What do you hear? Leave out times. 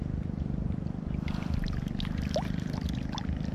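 Steady low rumble of wind on the microphone.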